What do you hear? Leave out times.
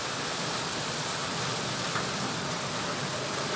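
Heavy rain pouring down onto a paved street and splashing on the wet road, a dense steady hiss.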